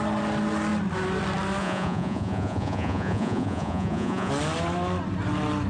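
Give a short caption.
Several four-cylinder race cars accelerating and driving around a dirt track, their engines revving up and down over and over as they race.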